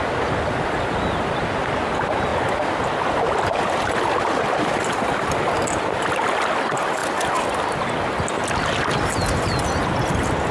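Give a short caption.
Stream water running steadily over stones, an even rush with a few sharp clicks scattered through it.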